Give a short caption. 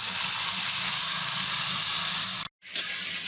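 Raw minced meat sizzling in hot oil with fried onions in a steel pot, a loud steady frying hiss.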